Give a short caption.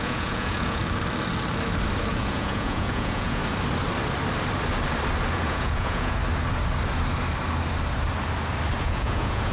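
Mercedes-Benz SK 3535 dump truck's V8 diesel engine running as the loaded 8x4 tipper drives across the site, with a steady rush of noise around it.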